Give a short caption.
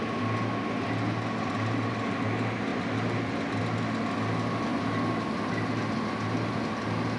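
De-oiled rice bran pellet mill running steadily under load, pressing bran into 5 mm pellets.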